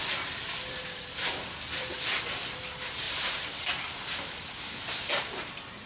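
Thin plastic masking film rustling and crinkling as it is handled and smoothed down by hand, with a sharp crinkle every second or so; the sharpest comes near the end.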